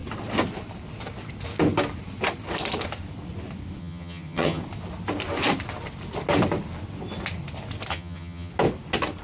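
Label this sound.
water bottle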